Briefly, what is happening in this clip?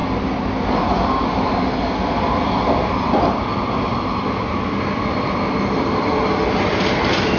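MTR Tung Chung line A-train running, heard from inside the passenger car as a steady rumble.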